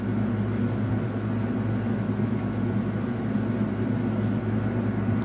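Steady background hum and hiss, with a faint click about five seconds in.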